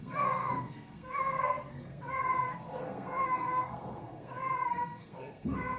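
Kitten meowing over and over, about one short call a second, each dipping slightly in pitch.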